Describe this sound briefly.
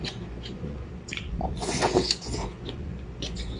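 A person slurping noodles in soup and chewing with wet smacking mouth sounds.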